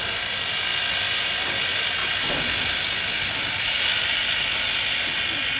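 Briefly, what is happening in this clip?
Reading & Northern 4-6-2 Pacific steam locomotive No. 425 hissing steam steadily while it is turned on a turntable, with a steady high whine over the hiss and a few light clicks.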